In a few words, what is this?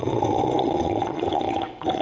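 drinking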